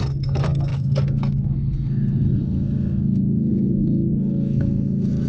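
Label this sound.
pliers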